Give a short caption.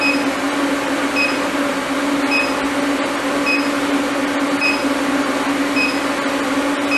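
Induction heater running with a steel bar in its work coil.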